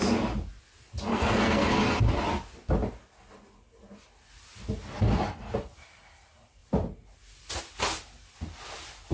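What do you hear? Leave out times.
Handling noise from a small wooden side table being worked on: irregular knocks and bumps as it is moved and tipped onto its side, with rubbing and scraping of hands over its paper-covered surface.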